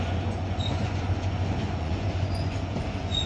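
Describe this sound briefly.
Slow-moving freight train of covered wagons: a steady low locomotive rumble and the rolling of the wagons.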